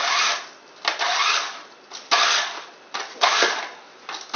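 VHS videotape being pulled out of its cassette in arm-length yanks, about one a second: each pull is a short burst of whirring and rustling as the tape runs off the reel.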